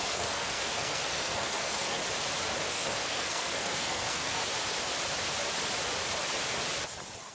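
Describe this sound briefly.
CNC plasma cutter cutting steel plate.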